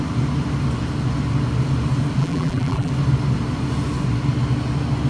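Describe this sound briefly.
A steady low hum that does not change, with no distinct knocks or clicks.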